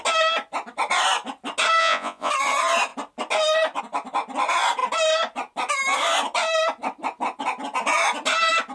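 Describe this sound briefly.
Hens clucking and cackling, short calls following one another almost without a break.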